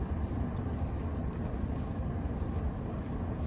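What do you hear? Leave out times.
Knitting needles clicking and scraping faintly as stitches are worked, over a steady low background hum.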